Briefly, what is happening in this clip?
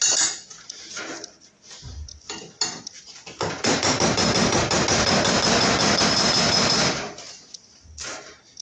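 Quick, rapid hammer blows of steel on steel against a propeller shaft held in a vise, in several bursts.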